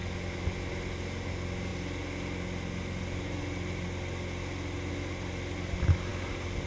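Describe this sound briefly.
Motorboat engine running steadily at towing speed, over the rush of its wake.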